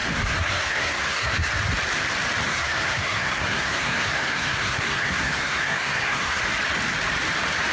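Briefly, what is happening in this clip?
Steady rain of a thunderstorm, an even hiss, broken by a few brief low thumps.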